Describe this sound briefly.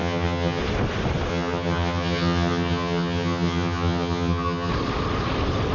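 Go-kart engine running flat out during a race, its pitch rising and falling as the kart speeds up and slows, over a loud steady rush of noise.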